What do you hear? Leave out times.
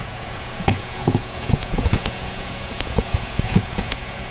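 Handling noises.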